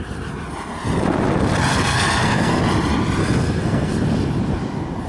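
Radio-controlled Jet Provost T5 model jet flying past: its jet noise rises sharply about half a second in, peaks, then slowly fades as it climbs away.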